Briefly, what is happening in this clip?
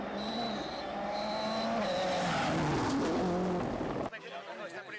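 Rally cars passing at full attack on a gravel stage, engines revving hard and rising and falling in pitch through gear changes, over the noise of tyres on loose gravel. Several passes follow one another, with abrupt changes of sound between them.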